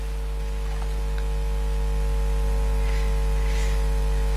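Steady low electrical mains hum with a few faint steady tones above it, and a faint brief rustle about three seconds in.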